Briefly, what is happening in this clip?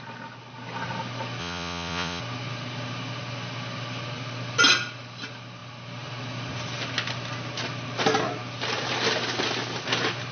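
Cooking clatter of metal pots, bowls and utensils being handled, knocked and scraped at irregular intervals over a steady low hum.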